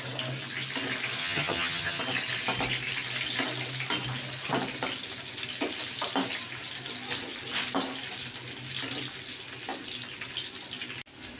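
Shallots, garlic, candlenuts and whole red chillies sizzling steadily in hot oil in a wok over a medium flame, with scattered clicks of a metal spatula stirring against the wok and a faint steady low hum underneath.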